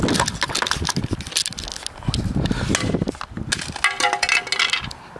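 Casio fx-7700GE plastic graphing calculator thrown down onto asphalt: a series of sharp clacks and knocks, the loudest about three and a half seconds in.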